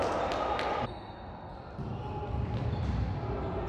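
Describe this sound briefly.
Echoing sports-hall sound of a futsal game: the ball being kicked and bouncing on the hard court as sharp knocks, and players' shouts.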